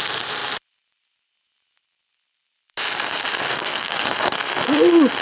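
Stick-welding arc on a 7018 electrode, crackling and sizzling steadily. It drops to dead silence about half a second in and resumes about two seconds later. The welder reads the sound of this pass as arc blow.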